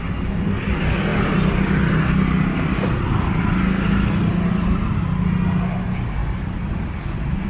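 Road traffic: engines and tyres of passing vehicles. It grows louder from about a second in as one passes close, then eases off after about five seconds.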